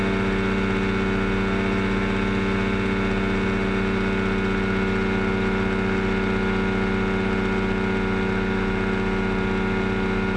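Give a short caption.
Kolb Firestar II ultralight's engine running steadily at takeoff power through the takeoff roll and climb-out, a loud, even note that holds its pitch.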